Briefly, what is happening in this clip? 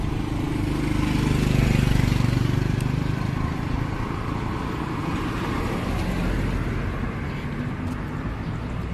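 Road vehicles passing close by.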